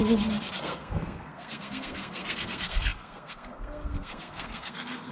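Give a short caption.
Green scouring pad scrubbed rapidly back and forth on a dirt bike's WD-40-soaked exhaust header pipe to shift surface rust, in runs of quick strokes with short pauses.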